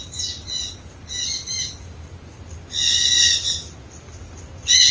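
A bird calling in short, high-pitched calls, four in a row, the third the longest and the last, near the end, the loudest.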